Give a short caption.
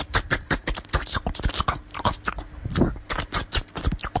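Small dog's claws and paws tapping and scrabbling on a wooden door and floor as it hops on its hind legs.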